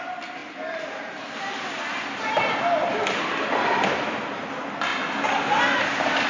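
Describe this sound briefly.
Ice hockey rink sound: spectators' voices and chatter echoing in a large arena, with scattered clicks and knocks of sticks and puck on the ice and boards.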